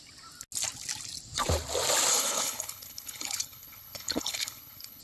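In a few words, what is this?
pole splash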